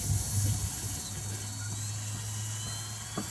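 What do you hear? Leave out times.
Cordless drill driving a galvanized self-tapping roofing screw into bamboo.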